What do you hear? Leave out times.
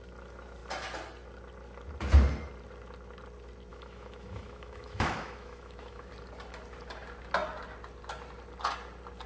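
Kitchen handling sounds as a raw turkey in a metal roasting pan is taken out of a refrigerator and set down on the counter.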